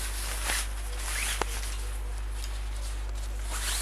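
Zipper on a fabric fishing-rod cover being pulled open in a couple of rising zips, with cloth rustling as the rod is drawn out of the cover. A steady low electrical hum runs underneath.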